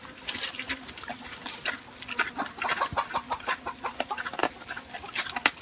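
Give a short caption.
A sow and her newborn piglets grunting softly now and then, with scattered crackles and rustles in dry leaf litter as they root. Faint overall.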